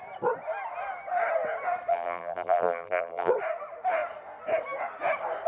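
A pack of sled dogs in harness barking, yipping and whining together in a continuous, overlapping chorus of many short calls: the excited noise of teams waiting to be let go on a run.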